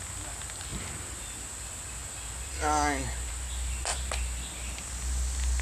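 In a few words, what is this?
voice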